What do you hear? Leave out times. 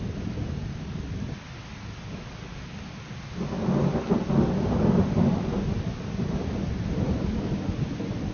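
Thunder rumbling over steady rain.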